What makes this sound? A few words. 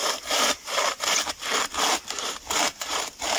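bow saw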